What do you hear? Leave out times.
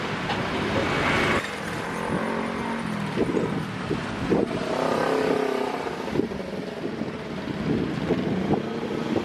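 Twin-jet airliners' engines at takeoff power as the planes lift off and climb away, a dense steady noise with falling whines as each one passes. The sound changes abruptly a few times.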